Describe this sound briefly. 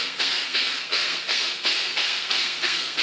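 Steam locomotive exhaust beats.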